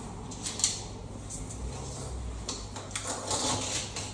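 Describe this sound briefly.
Scattered light clicks and knocks as wedges and plastic packers are handled and pushed in between a door frame and the wall, wedging the frame in position.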